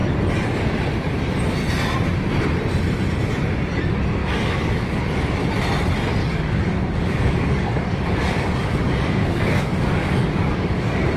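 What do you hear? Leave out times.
Freight train of covered hopper cars rolling past at close range: a steady, loud rumble of steel wheels on rail, with scattered clicks.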